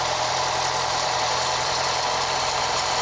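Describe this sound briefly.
Turbocharged car engine idling from cold with a steady metallic rattle, which the owner puts down to the new Garrett turbocharger.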